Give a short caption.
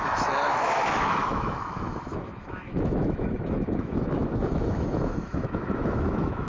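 Wind buffeting the microphone with a steady low rumble.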